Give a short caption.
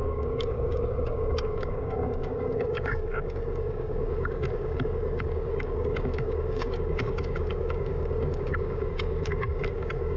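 Honda Africa Twin CRF1000L DCT's parallel-twin engine running while riding off-road.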